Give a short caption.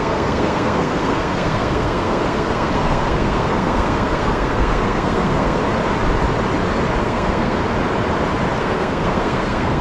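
Steady rushing of river water flowing over rocks and shallow riffles.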